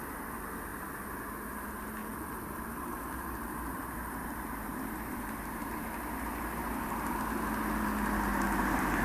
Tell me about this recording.
one minute for this corner: Za tremi ribniki, tranformer